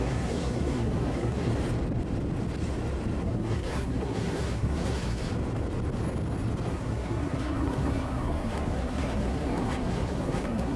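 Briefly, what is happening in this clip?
Series 661 (EMD G16) diesel locomotive under way, heard from its cab: the two-stroke V16 diesel engine running steadily under the wheels rolling over the rail joints.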